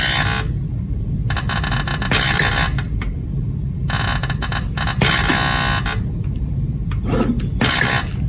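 SMC IO-Link demo panel cycling: a stepper-motor-driven electric actuator and a pneumatic cylinder working in turn. They give four short bursts of mechanical noise, each about a second long, with sharp clicks during the second, third and fourth bursts.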